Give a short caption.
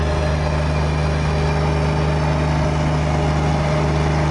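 Bobcat 463 skid-steer loader's small diesel engine running steadily as the machine drives a bucketful of gravel, its note shifting slightly now and then.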